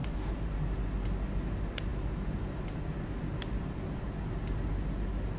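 Sharp single clicks from working a laptop, about seven of them at irregular intervals roughly a second apart, over a steady low hum.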